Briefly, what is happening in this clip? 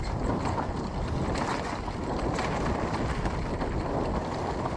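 Mountain bike descending a rough dirt downhill trail at speed: a continuous rumble of tyres on loose dirt and rocks, with steady rattling and knocking from the bike over bumps.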